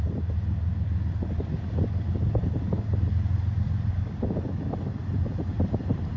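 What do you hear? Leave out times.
A CSX freight train's diesel locomotives rumble as they approach.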